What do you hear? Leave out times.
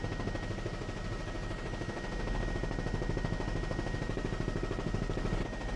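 Helicopter rotor chopping in rapid, steady pulses, with a faint steady high whine.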